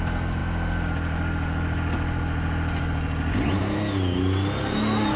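Yamaha YXZ1000R side-by-side's three-cylinder engine running steadily at speed on a dirt trail. About three and a half seconds in, its pitch dips and then wavers up and down.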